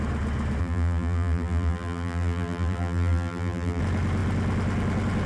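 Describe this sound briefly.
Biplane piston engine and propeller running steadily at low power while taxiing, heard from the open cockpit.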